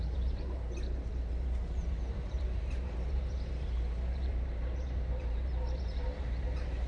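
Outdoor ambience: scattered faint bird chirps over a steady low rumble.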